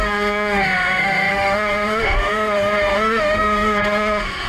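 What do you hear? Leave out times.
Jawa 50 Pionýr's small single-cylinder two-stroke engine running hard at high revs.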